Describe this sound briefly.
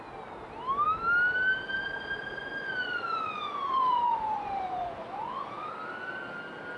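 A siren wailing.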